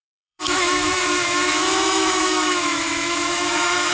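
Walkera Runner 250 racing quadcopter's brushless motors and propellers giving a steady whine while it hovers low, the pitch wavering a little as it is steered. The sound starts abruptly about half a second in, after dead silence.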